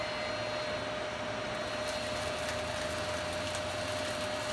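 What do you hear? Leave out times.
Gleason hypoid gear generator running under power with no gear being cut: a steady mechanical drone from its motors and drive with a constant mid-pitched whine.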